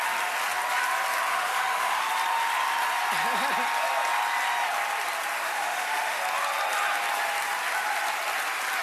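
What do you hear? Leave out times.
A large audience applauding steadily, with a few voices calling out from the crowd.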